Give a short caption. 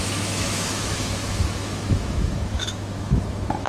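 Yogurt paste poured into hot ghee in a kadai.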